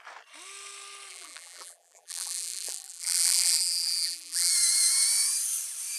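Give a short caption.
Huina 1593 RC excavator's small electric gear motors whining in short spurts as the boom, arm, bucket and swing move, the pitch jumping from one steady tone to another each time a different motion starts and stops.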